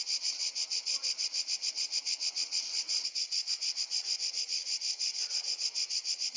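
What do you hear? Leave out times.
A dense chorus of summer insects, a high-pitched chirring of rapid, even pulses that keeps on steadily.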